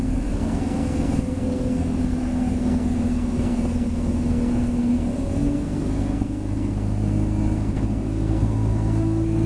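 Bus engine running under way, heard from inside the passenger cabin as a steady low drone with road rumble; its note steps up in pitch about five and a half seconds in and again near the end.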